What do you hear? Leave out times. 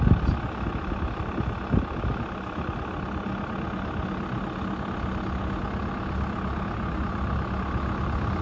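Tractor's diesel engine idling steadily.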